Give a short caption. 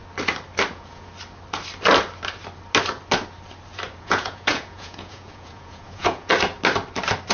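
A deck of tarot cards being shuffled by hand, giving a run of sharp, irregular card clicks and slaps.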